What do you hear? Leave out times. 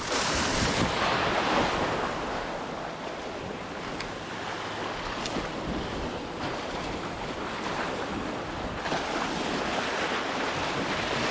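Ocean surf washing in over the shallows at the water's edge, with wind buffeting the microphone.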